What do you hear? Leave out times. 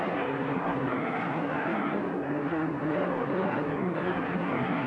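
Propeller aircraft engines running in a steady, dense drone on a muffled old film soundtrack.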